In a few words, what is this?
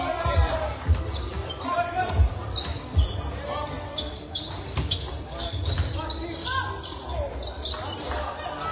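basketball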